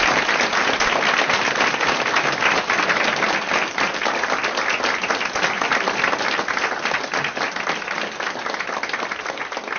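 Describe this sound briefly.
Audience applauding.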